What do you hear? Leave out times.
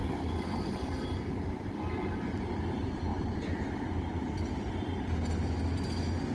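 Caterpillar tracked hydraulic excavator working in wet mud, its diesel engine running with a steady deep drone. A few faint knocks come through now and then.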